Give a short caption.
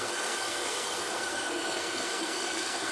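An electric rotary hammer runs at full speed, turning a hand-crank apple crusher as it grinds a hopper full of apples. A steady high motor whine sits over a dense grinding noise.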